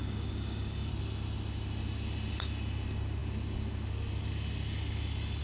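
A single sharp click of a 7-iron striking a golf ball on a short chip-and-run shot, about two and a half seconds in. A steady low rumble runs underneath.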